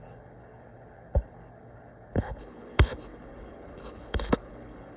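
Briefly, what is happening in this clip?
Irregular sharp clicks and knocks, about a dozen scattered through, from footsteps and handling of the phone as it is carried around, over a steady low hum.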